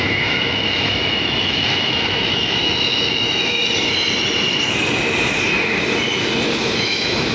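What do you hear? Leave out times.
New York City subway train running past the platform: a steady loud rumble of the cars with steel wheels squealing in high wavering tones against the rails.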